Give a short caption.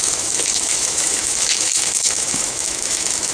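Garlic cloves frying in a shallow layer of mustard oil, giving a faint sizzle with a few scattered sharp crackles.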